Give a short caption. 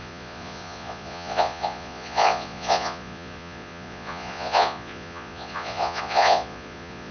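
Close-miked rustling and crackling of long curly hair being scrunched between the fingers and brushed, in irregular strokes with quiet gaps between them.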